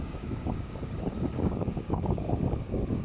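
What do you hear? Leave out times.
Wind buffeting the microphone over the rumble of mountainboard wheels rolling on rough asphalt.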